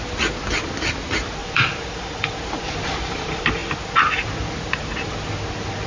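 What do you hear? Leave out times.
Small clicks and taps of styrene plastic sheet and parts handled by fingers and set on a cutting mat.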